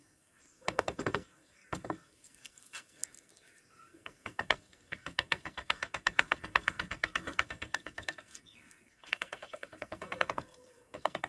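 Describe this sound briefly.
Carving chisel cutting into a wooden relief panel.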